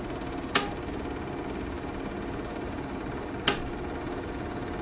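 Steady hiss and hum from the lead-in of an archived 911 call recording, broken by two sharp clicks, one about a second in and one near four seconds in.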